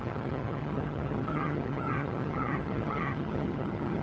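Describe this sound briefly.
Wind buffeting the microphone over a wash of choppy water.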